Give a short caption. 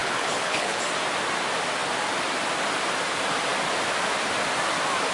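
Waterfall.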